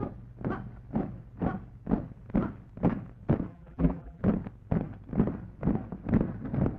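A rhythmic beat in marching time on an old film soundtrack: short, sharp strokes about twice a second, over a steady low hum.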